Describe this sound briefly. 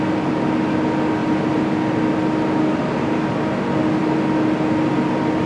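Fletcher 3100 Series roof bolter running, a steady mechanical hum that holds one even pitch.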